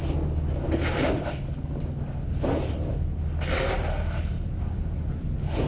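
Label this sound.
pouring corn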